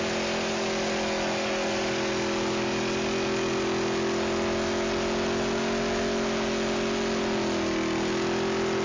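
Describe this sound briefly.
A lifted Dodge four-wheel-drive truck's engine revving up and down over and over as it pushes through deep, wet snow.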